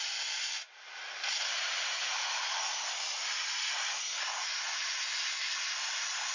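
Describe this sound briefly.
Sandblasting gun hissing steadily as it blasts a small metal part, after a few short sharp bursts.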